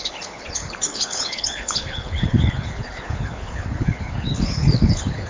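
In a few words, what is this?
bird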